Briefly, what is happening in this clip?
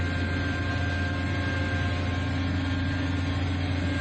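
Cub Cadet 2182 garden tractor engine running steadily while pushing snow with its front blade, heard from the seat inside its cab.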